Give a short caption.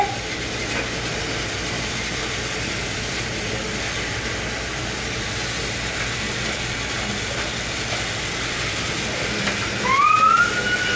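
Battery-powered TrackMaster toy trains running steadily on plastic track.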